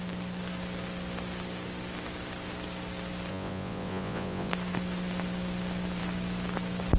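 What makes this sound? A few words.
mains hum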